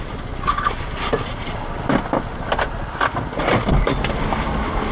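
About a dozen small clicks and knocks scattered over a few seconds, the loudest about halfway through and near the end, over a faint steady high-pitched whine.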